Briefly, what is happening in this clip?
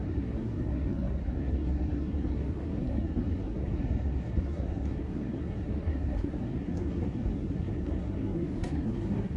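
Steady cabin noise of an Airbus A320neo on final approach, heard from inside the cabin. A low rumble of airflow and its Pratt & Whitney PW1100G geared turbofan engines runs throughout, with a faint steady whine above it.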